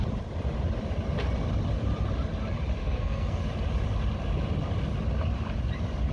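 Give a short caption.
Mercedes-Benz tipper truck's diesel engine running with its tipping body raised, over a series of short high warning beeps.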